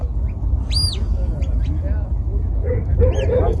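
A single high whistled note about a second in, rising then falling, over a steady low rumble of wind on the microphone; a man's voice calls "lie down" to a herding dog near the end.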